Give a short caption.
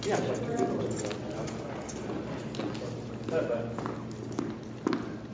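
Indistinct voices talking in a room.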